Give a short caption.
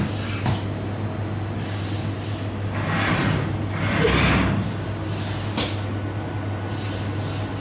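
Automated hot-dog robot arm working inside its glass case: a steady machine hum with a few sharp clicks and several short swells of hiss as the arm and gripper move.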